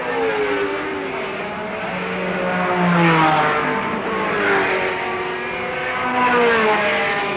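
Racing engines of Porsche 917 sports prototypes at speed, several cars passing one after another. Each engine note swells and glides up and down in pitch as it goes by.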